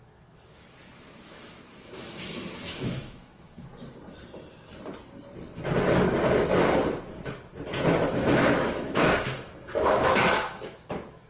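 Bathing noises from the bathroom behind the closed door: a run of irregular knocks and splashy bursts, louder and closer together in the second half, stopping shortly before the end.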